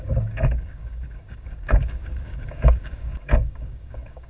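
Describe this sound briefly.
Lake water slapping against the hull of a drifting pontoon boat.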